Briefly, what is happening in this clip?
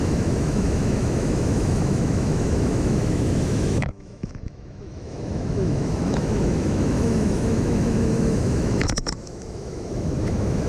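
River current rushing and splashing right at a camera held just above fast water, with wind buffeting the microphone.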